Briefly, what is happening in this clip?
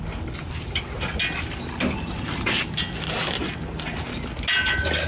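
Scattered light clicks and knocks over a low steady hum.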